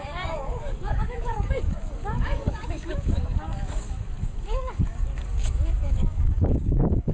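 Many women's voices chattering and calling out at once as a crowd walks together, with a run of low thumps in the last second or two.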